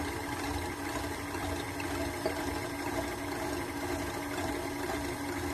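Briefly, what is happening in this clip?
A KitchenAid Artisan stand mixer running steadily, its wire whip beating egg whites into meringue in the metal bowl.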